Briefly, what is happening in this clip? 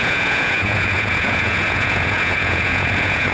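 Senior Champ racing kart's engine running hard at race speed, heard onboard under a loud, steady rush of noise.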